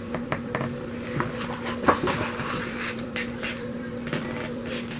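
Pages of a paperbound photo book being handled and turned: soft paper rustles and taps, with a sharper paper flick about two seconds in, over a steady low hum.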